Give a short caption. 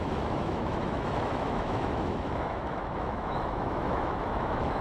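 Strong wind buffeting the camera's microphone in a loud, steady rush.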